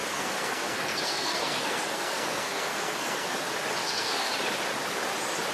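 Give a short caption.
Forest river flowing, a steady even rush of water. A bird calls now and then over it, about five short falling chirps.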